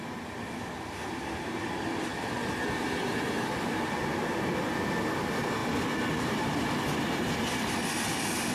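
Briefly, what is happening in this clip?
Regional push-pull train of coaches with an E464 electric locomotive at the rear arriving at the platform, growing louder as it comes in, wheels clattering over the rails and squealing steadily.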